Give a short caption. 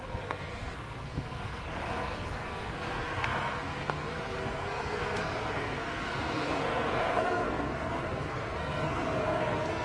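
Boeing 737's jet engines heard from afar as the airliner rolls out on the runway after touchdown.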